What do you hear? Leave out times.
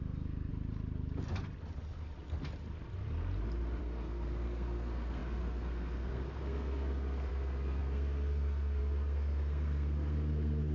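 Honda 90 hp four-stroke outboard running as the boat motors across the water.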